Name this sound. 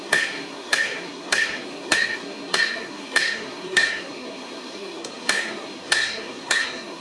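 hammer on anvil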